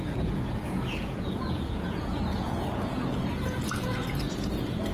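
Lime juice trickling and dripping from a hand-held metal lime squeezer into a bowl, with a single soft knock about half a second in.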